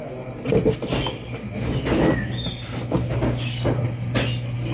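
Light clicks and knocks of hands working on a motor's wiring, the sharpest knock about a second in, over a low steady hum. Faint bird chirps are heard now and then.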